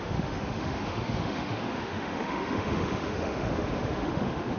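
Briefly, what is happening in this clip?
Small sea waves breaking and washing up a pebble beach, the surf swelling and ebbing.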